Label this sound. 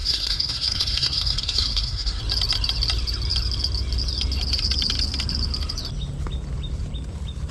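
insect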